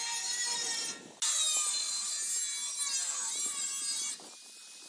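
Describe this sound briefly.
Handheld electric angle grinder grinding against a sheet-steel box: a loud, high, scraping whine whose pitch wavers as the disc is pressed into the metal.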